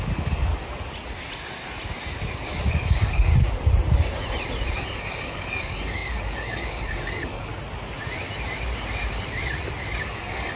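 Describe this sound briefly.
Steady drone of insects, crickets or cicadas, with faint chirps over it and irregular low rumbles of handling or wind on the microphone.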